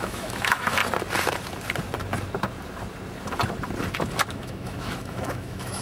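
A boat's engine running steadily, under wind buffeting the microphone and rushing sea water, with a few sudden louder gusts.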